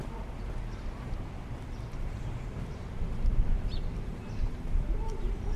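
Footsteps on a concrete footpath at a walking pace, over a low rumble of wind on the microphone.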